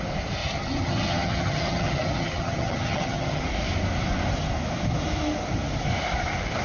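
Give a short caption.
Steam saddle-tank locomotive in the shed yard.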